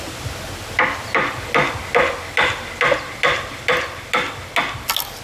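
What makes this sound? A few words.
hammer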